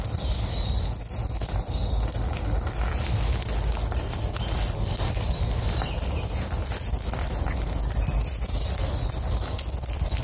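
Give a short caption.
Eggs frying in a pan on campfire embers: a steady sizzle with frequent small crackles and pops.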